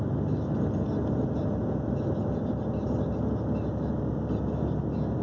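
Inside the cab of a 420-horsepower truck tractor unit: steady engine and road drone as it drives under a 31-tonne load, held at the most speed it can manage.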